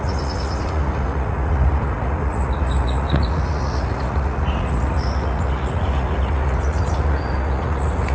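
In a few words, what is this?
songbird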